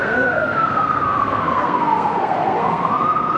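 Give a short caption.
Emergency vehicle siren wailing.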